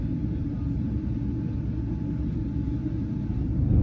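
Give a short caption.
Jet airliner cabin noise.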